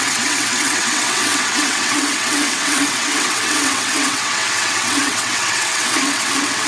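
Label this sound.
blender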